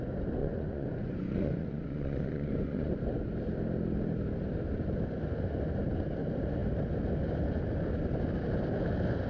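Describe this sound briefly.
Bajaj Pulsar NS200 single-cylinder engine running steadily while riding at cruising speed, mixed with wind rushing over the camera microphone.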